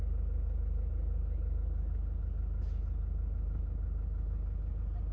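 Vehicle engine idling, a steady low rumble heard from inside the cab.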